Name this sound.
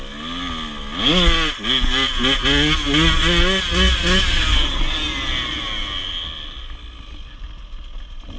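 dirt bike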